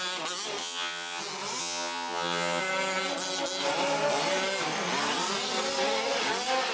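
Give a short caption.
Several 1/5-scale 4WD remote-control race trucks with small two-stroke petrol engines, revving up and down as they race. Their engine notes rise and fall and overlap throughout.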